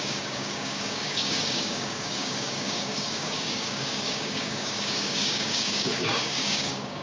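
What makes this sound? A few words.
water tap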